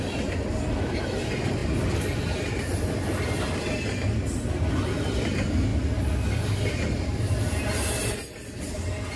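Long freight train rolling past at track speed: a steady rumble of wheels on rail, with a brief dip in level near the end.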